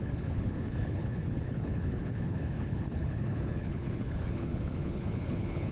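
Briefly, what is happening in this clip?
Motorcycle under way.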